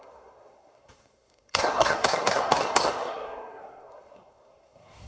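A rapid string of about six gunshots about one and a half seconds in, fired a fraction of a second apart, with the echo ringing out and trailing off over the next couple of seconds.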